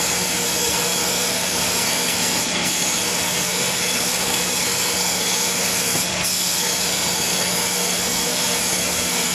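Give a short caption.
Automatic paint-spraying machine's air-atomising spray guns hissing steadily over a steady machine hum.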